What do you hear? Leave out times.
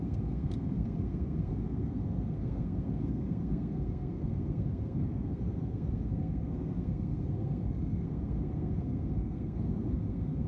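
Steady low rumble of an Airbus A321-200's jet engines and rushing air, heard inside the passenger cabin during the climb after takeoff.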